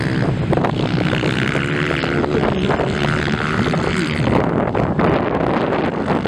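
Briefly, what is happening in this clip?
Motocross dirt bikes racing on a dirt track, their engines revving up and down with the throttle, pitch rising and falling.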